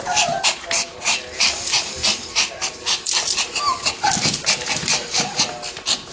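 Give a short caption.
Yorkshire terriers whimpering and panting in short squeaks, over many quick clicks and scratches.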